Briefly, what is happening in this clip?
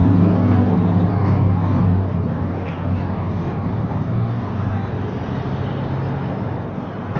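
Heavy diesel trucks and road traffic passing on a city street.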